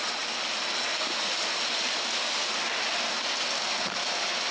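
Yeast slurry pouring steadily from a hose and splashing into a floor trench drain: dead yeast being dumped from the bottom of a conical fermenter. A faint knock about four seconds in.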